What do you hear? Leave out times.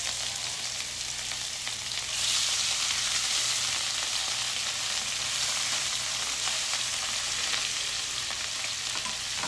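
Masala-coated rohu fish pieces sizzling in hot oil in a frying pan.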